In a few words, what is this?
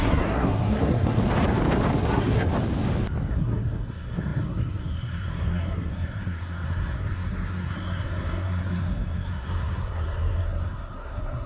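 motorcycle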